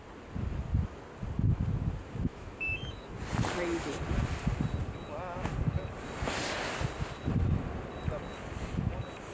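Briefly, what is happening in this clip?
Erupting lava fountain at the Fagradalsfjall volcano: irregular low rumbling surges and thumps.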